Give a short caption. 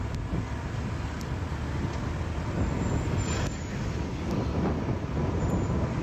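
Riding on a motorcycle: wind buffeting the microphone over the bike's engine and road noise.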